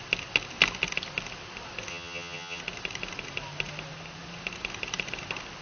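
Beauty sponge dabbed against the skin to blend concealer: a quick, irregular series of faint, soft clicks and taps.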